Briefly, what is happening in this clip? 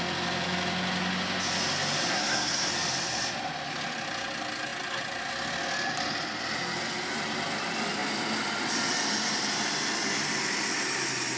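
Freshly serviced SYZG wheel loader's diesel engine running steadily under load as the machine digs, drives and raises its bucket, with a high hiss that comes and goes several times.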